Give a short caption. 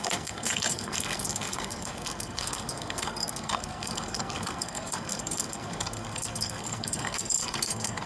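A greyhound gnawing and crunching a raw turkey leg.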